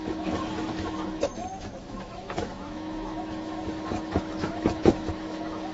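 Thick amala dough being stirred and pressed in a metal pot with a wooden spoon: soft sticky squelches and light knocks of the spoon against the pot, the loudest few about two-thirds of the way in, over a steady low hum.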